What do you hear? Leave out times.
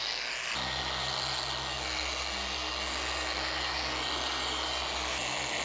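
Handheld machine polisher with a foam pad running steadily on automotive paint.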